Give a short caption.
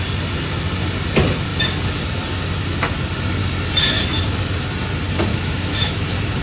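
Meat band saw running with a steady motor hum.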